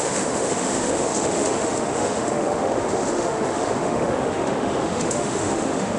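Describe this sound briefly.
Shallow ocean surf swirling around hands and razor clams as they are rinsed in the waves, picked up close by a wireless clip-on microphone: a steady rush of moving water with a few brief splashes.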